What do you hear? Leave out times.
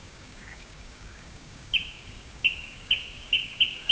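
A bird calling with short, high-pitched notes.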